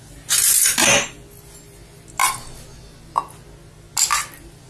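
A metal spoon clinking and scraping against a small steel bowl as curd is spooned onto raw chicken pieces: a louder, longer scrape about a second in, then four short clicks spread through the rest.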